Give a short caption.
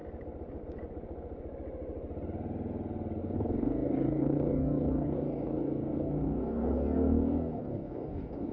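Honda Monkey 125's small single-cylinder engine pulling away and accelerating.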